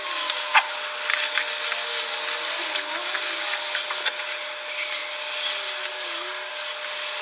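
Crackling and rustling of a wiring harness's corrugated plastic loom as it is handled and pulled open by hand under a truck, with many small clicks over a steady hiss and a faint steady whine underneath.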